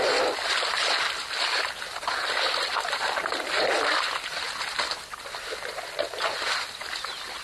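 A pack of African wild dogs feeding on a freshly killed impala, scuffling and tearing at the carcass with many short sharp clicks and crackles, louder in the first half.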